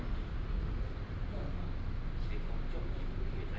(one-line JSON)
{"title": "天公壇, Hsinchu City - Walking in the temple", "date": "2017-09-15 06:24:00", "description": "Walking in the temple, Binaural recordings, Sony PCM D100+ Soundman OKM II", "latitude": "24.80", "longitude": "120.96", "altitude": "24", "timezone": "Asia/Taipei"}